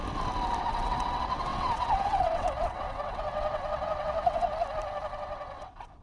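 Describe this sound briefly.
Traxxas Stampede 4x4 RC truck's electric motor whining as it drives, the pitch rising and falling with the throttle over a low road rumble, heard from the truck's onboard camera.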